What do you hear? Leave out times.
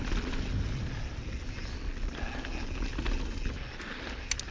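A 2019 Santa Cruz Bronson full-suspension mountain bike ridden down a dirt and rock trail: tyres rolling and crunching over the ground, chain and frame rattling with many small knocks, under a heavy low rumble of wind buffeting the microphone.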